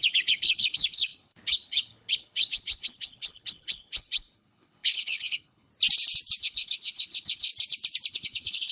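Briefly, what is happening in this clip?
Caged songbird singing in rolling trills.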